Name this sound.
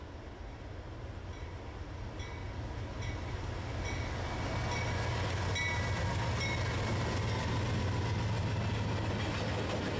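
freight train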